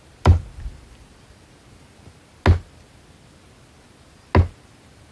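A knife chopping raw meat on a wooden tree stump: three sharp knocks, about two seconds apart, as the blade strikes the wood.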